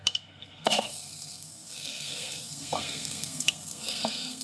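Lamb mince skewers sizzling as they are laid over very hot charcoal, direct heat at about 300 °C. A few sharp metallic clinks of the steel skewers knocking on the kettle grill, the loudest about a second in.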